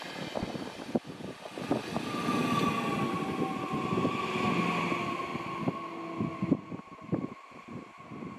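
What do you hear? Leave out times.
Red DB double-deck regional train rolling past along the platform track, its wheels clattering over rail joints and points.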